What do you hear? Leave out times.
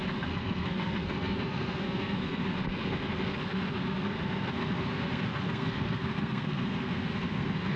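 Freight train cars rolling past close by: a steady rumble and rattle of steel wheels on the rails, with a few louder clanks.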